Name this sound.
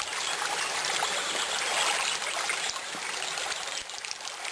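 stream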